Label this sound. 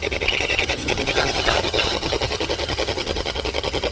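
room tone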